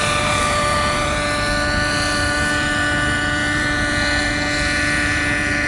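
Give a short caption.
Radio-controlled aerobatic model helicopter in flight.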